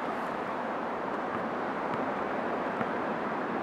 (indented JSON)
{
  "title": "대한민국 서울특별시 서초구 우면동 - Yangjaecheon Basketball Court",
  "date": "2019-10-04 20:02:00",
  "description": "A person practising basketball alone at the Basketball court, nearby Yangjaechon.\nStream flowing, basketball bouncing, nice reflection.\n양재천 주변 농구장에서 농구공을 연습하는 사람의 소리.",
  "latitude": "37.46",
  "longitude": "127.03",
  "altitude": "25",
  "timezone": "Asia/Seoul"
}